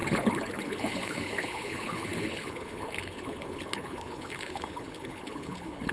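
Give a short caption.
Scuba diver's regulator breathing underwater.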